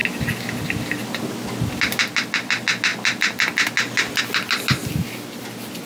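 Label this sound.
fan gearbox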